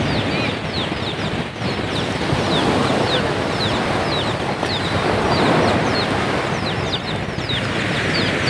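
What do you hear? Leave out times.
Small waves washing steadily onto a beach, with many short high bird chirps throughout.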